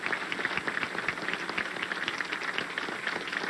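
Audience applauding: a dense patter of many hands clapping.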